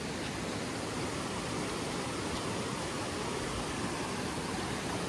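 Steady rush of water from a rocky mountain stream.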